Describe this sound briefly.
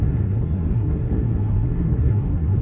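Boeing 777-300ER's GE90 engines heard from inside the cabin, spooling up for takeoff.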